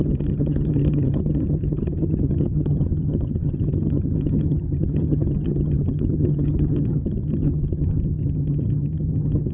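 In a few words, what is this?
scooter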